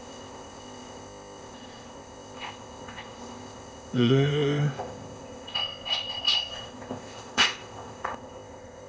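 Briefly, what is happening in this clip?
Steel bolts, nuts and washers clinking and tapping against each other and the motor's mounting feet as they are handled, over a steady electrical hum.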